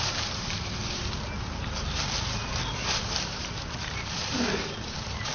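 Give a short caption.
Soft clicks and rustles of gloved hands threading raw shrimp onto bamboo skewers over a metal bowl.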